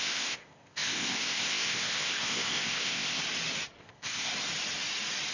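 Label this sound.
spray gun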